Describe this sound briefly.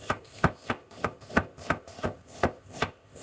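Kitchen knife slicing lotus root on a cutting board: a few separate knocks.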